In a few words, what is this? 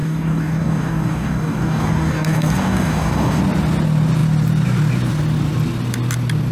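vehicle engine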